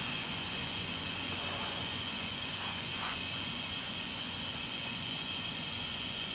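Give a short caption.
Steady, high-pitched insect chorus that holds at one level throughout, with a faint low hum beneath it.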